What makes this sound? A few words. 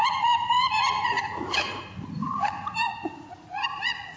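animal calls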